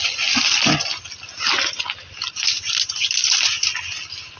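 Dry leaf litter and twigs crunching and rustling in irregular bursts as dead sticks are picked up by hand from the forest floor.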